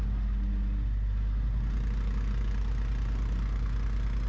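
Selwood dewatering pump's engine running steadily, a constant drone with a strong low end, as it draws water out of the drained lock chamber through its suction hose.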